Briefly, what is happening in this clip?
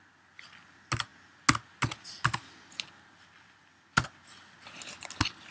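Computer keyboard being typed on, keystroke clicks in short irregular bursts with brief pauses between them.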